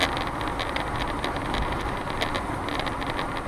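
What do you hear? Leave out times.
Dashcam audio of a Tu-204 airliner crashing onto a highway and breaking apart: a loud rushing, grinding noise.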